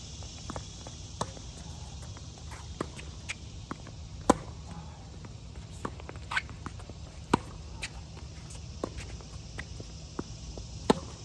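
Tennis rally of racket-on-ball strikes and ball bounces on a hard court. The loudest pops come roughly every three seconds from the near player's groundstrokes, with fainter hits and bounces between them from the far end. A steady high drone of insects runs underneath.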